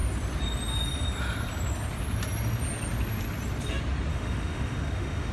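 Steady road traffic on a city street: a constant low rumble of passing cars and buses, with a brief high-pitched squeal about half a second in.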